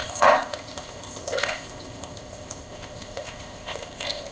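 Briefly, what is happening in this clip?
Canned pineapple chunks and juice dropping from a metal can into a ceramic slow-cooker crock in a few wet plops. Sharp knocks come from the can against the crock.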